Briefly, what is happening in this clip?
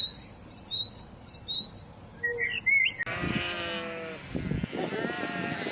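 A house sparrow chirping in short, high, repeated notes.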